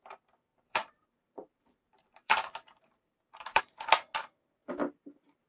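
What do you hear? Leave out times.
Clicks and knocks of AA batteries being pried out of a compact sewing machine's tight plastic battery compartment, in three clusters with pauses between.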